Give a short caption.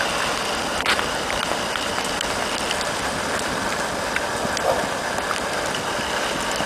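Footsteps through leaf litter and dry twigs, with irregular cracks and snaps as sticks break underfoot.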